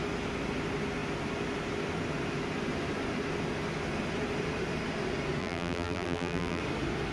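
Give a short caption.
Steady loud drone of a container ship's engine-room machinery.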